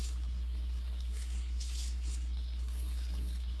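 Steady low electrical hum with a series of evenly spaced overtones, like mains hum in the audio feed. A man's voice says "alright" at the very end.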